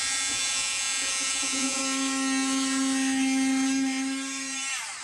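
Dremel oscillating multi-tool running at a steady high whine while cutting along the edge of a plexiglass aircraft canopy, with a louder low buzz joining in the middle for about three seconds. Near the end the tool is switched off and its pitch falls as it winds down.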